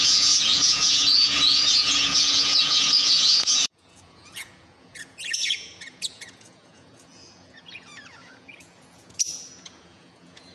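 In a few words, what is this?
budgerigar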